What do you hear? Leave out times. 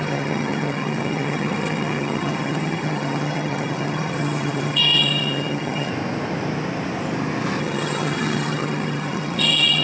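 Street traffic noise with a steady low engine hum, broken by two short, high-pitched vehicle horn toots.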